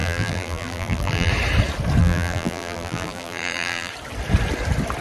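Wind buffeting the microphone as a hand-held camera moves along a trail, an uneven low rumble, with soft hissing sounds recurring every second or two.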